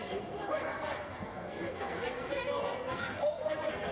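Many overlapping voices chattering and calling out, with no single clear speaker, echoing in a large indoor sports dome; one voice rises louder about three and a half seconds in.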